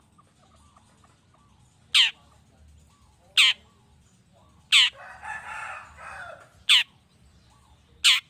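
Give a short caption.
Long-tailed shrike calling.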